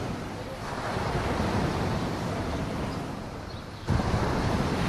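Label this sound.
ocean waves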